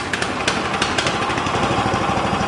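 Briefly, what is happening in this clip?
A 420 cc, 15 hp single-cylinder recoil-start engine on a bandsaw sawmill catches on the pull.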